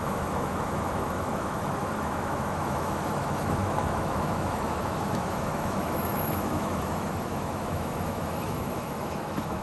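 Steady road noise and engine hum heard inside the cabin of a car moving in freeway traffic.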